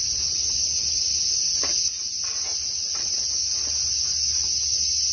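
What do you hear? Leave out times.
Loud, steady, shrill chorus of cicadas in the summer trees.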